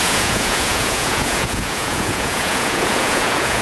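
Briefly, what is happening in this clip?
Ocean surf washing and foaming up a sandy beach, with wind buffeting the microphone.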